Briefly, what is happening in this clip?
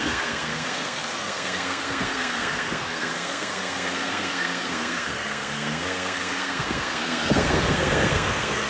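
Shark upright vacuum cleaner running over a rug: a steady motor hum with a whine.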